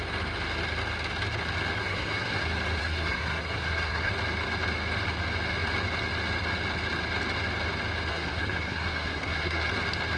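Steady street noise on a rain-wet road: motor vehicles running and driving past, with a low engine hum under a continuous hiss.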